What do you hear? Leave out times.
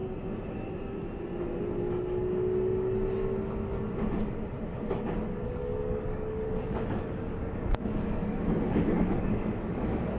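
Kobe Electric Railway commuter train running, heard inside the cab.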